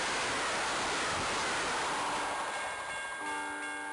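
Passenger train cars rushing past close by, a loud steady rumble and hiss of wheels on rail that fades as the last cars go by. Near the end a train horn sounds a steady chord.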